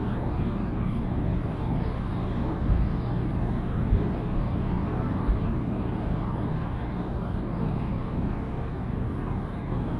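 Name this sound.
engine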